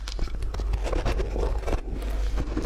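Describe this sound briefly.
Hard frozen ice balls being bitten and crunched between the teeth close to a lapel microphone: a dense, irregular run of sharp cracks and crunches as the ice breaks up during chewing.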